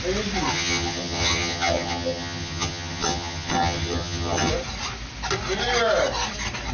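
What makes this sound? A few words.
frying pan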